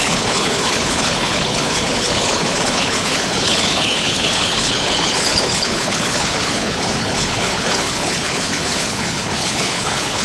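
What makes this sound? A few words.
train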